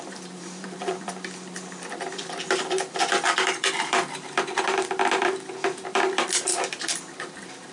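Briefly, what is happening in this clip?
Hands handling and twisting electrical wires and a power cable on a desk: soft rustling and scattered light clicks.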